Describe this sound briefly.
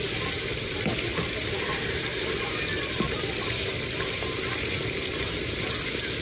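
Shrimp and langostinos in sauce sizzling in a frying pan as a wooden spoon stirs them, a steady hiss broken by a few light knocks of the spoon against the pan.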